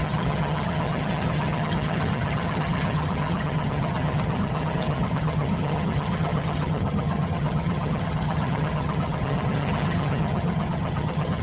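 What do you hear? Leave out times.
Small engine of a motorized outrigger boat running steadily, a fast even chugging that does not change in speed.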